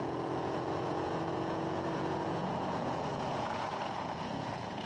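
Off-road go-kart's small engine running under load as the kart drives along, its note holding a steady pitch rather than climbing. The engine note fades a little about halfway through and eases slightly near the end.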